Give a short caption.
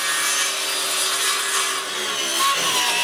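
DeWalt cordless circular saw cutting a long cut through a plywood shelf board, the motor's pitch dipping and wavering under load.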